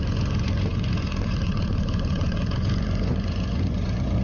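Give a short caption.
Isotta Fraschini W18 petrol engines of a Swedish T26 torpedo boat running loud and steady.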